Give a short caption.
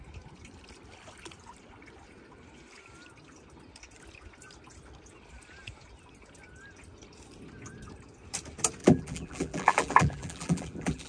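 Water dripping and trickling off a wet gill net as it is pulled by hand out of the lake into a small wooden boat.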